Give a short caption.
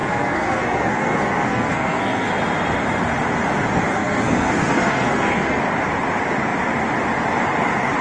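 Steady outdoor street noise of road traffic and wind on the microphone.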